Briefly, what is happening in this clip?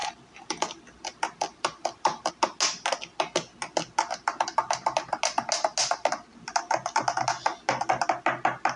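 A spoon stirring a drink in a tall drinking glass, clinking quickly and repeatedly against the glass's sides.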